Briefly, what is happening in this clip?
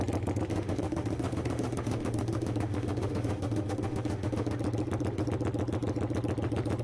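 A loud engine running steadily at idle for most of the time.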